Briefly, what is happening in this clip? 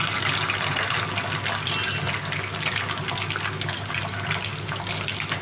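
Beaten egg sizzling and crackling in hot oil in a frying pan.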